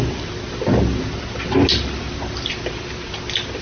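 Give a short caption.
A person sipping soda from a can: quiet slurps and swallows with small lip and mouth clicks.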